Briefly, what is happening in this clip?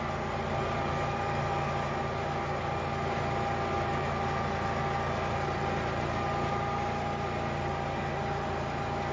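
Simplicity Legacy 4x4 garden tractor's Kohler 27 horsepower V-twin gas engine running steadily, with a steady whine above the engine note.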